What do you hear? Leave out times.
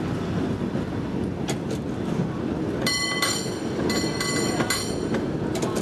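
San Francisco cable car running along its rails with a steady rumble.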